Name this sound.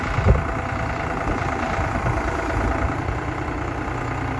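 tractor engine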